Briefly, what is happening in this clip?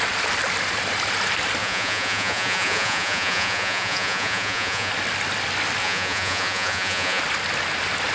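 Small sea waves lapping and washing in the shallows.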